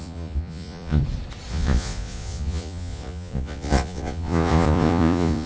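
A few sharp clicks and knocks as a glass-paned door is opened, then a longer rustling scrape of the door and movement through it, about two seconds long.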